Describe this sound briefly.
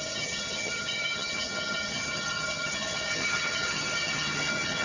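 Steam hissing steadily from a narrow-gauge steam locomotive, Durango & Silverton K-36 No. 486, with thin steady whistling tones running through the hiss.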